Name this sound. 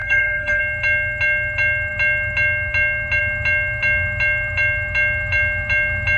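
crossing bell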